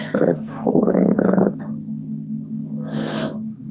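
A voice speaking softly, then a short breathy hiss about three seconds in, over a low steady hum.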